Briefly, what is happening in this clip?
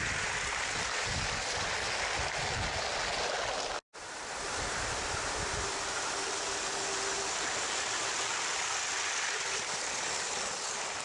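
Motorised LEGO trains running at speed on plastic LEGO track: a steady, even rushing clatter of wheels over the rails.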